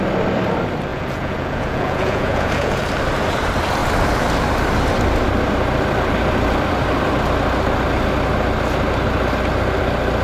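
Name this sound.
backhoe loader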